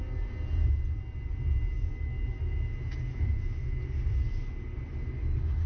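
Inside a Siemens VAL 208 rubber-tyred light-rail car running between stations: a steady low rumble from the tyres and running gear, with a thin, steady high whine from the drive.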